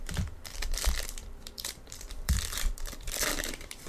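Foil trading-card pack being torn open by hand, the wrapper crinkling and crackling, with a sharp rip about two and a half seconds in.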